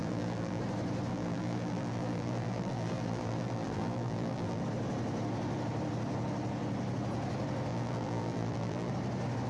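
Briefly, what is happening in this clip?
The V12 EMD 645 diesel engine of a Class M6 (EMD G22M) locomotive running steadily, heard from the walkway beside the engine hood as the train moves.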